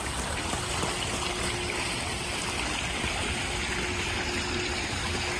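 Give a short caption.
Steady rush and trickle of water spilling over the edge of an infinity pool.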